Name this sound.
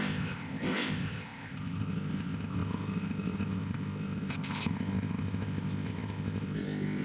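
motorcycle engine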